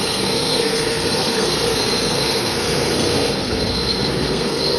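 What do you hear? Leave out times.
Portable carpet-extractor vacuum running with a steady rushing whine while a stainless-steel extraction wand is drawn across wet carpet, sucking up the rinse water.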